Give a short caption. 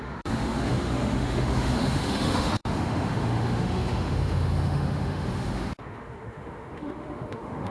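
Road traffic: car engines running and tyre noise, broken by abrupt cuts between clips.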